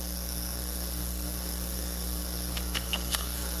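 Steady low electrical mains hum, with a few faint clicks about three seconds in.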